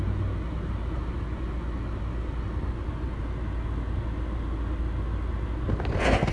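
Car heard from inside the cabin: a steady low engine and road rumble. About five and a half seconds in comes a short, louder noise.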